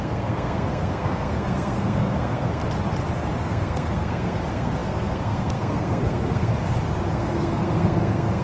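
Steady low rumble of engines running, with a faint hum that wavers slightly in pitch.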